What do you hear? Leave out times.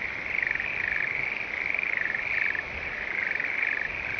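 A chorus of frogs calling from flooded rice paddies: many overlapping, fairly high-pitched croaks repeating without a break.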